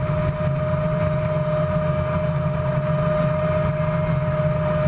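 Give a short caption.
Helicopter heard from inside its open side door while hovering for a winch hoist.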